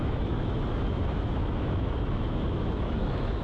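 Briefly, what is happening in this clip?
Wind rushing over the microphone and tyre and road noise from an electric scooter riding at steady speed, a dense, unbroken rush with a thin steady high whine over it.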